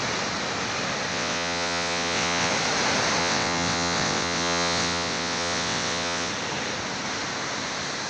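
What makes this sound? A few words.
ocean waves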